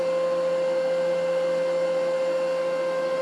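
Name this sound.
thickness planer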